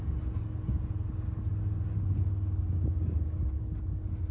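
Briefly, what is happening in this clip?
A UTV (side-by-side) running as it drives along: a loud, steady low rumble with an even engine hum and scattered knocks and rattles.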